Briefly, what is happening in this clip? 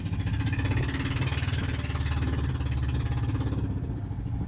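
Outrigger boat's engine running steadily under way, a loud low hum with wind on the microphone.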